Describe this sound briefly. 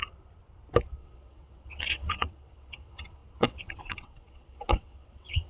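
House finch pecking and cracking seeds on a wooden platform feeder.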